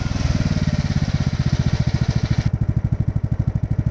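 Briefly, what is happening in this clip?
Small engine running steadily with a fast, even throb, propelling the craft through floodwater.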